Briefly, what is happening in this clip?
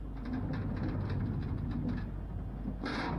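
Library compact mobile shelving, hand-wheel-driven stacks rolling along floor rails: a low rumble.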